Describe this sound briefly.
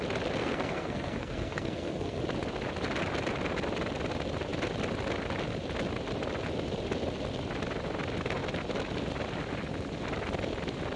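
Motorcycle riding on a dirt track: a steady rush of wind on the microphone with the engine running underneath.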